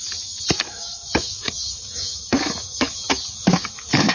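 A small hand hoe chopping into soil: about ten sharp, irregular strikes as it digs out a metal detector target.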